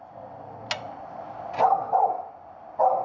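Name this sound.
dog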